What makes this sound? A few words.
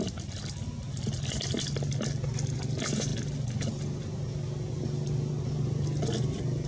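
engine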